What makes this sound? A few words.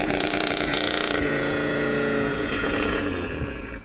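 car engine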